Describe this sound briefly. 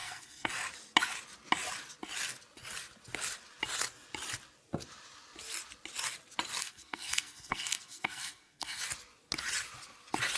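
Fingers rubbing and pressing soft shortcrust pastry into a metal tart ring, a soft brushing hiss.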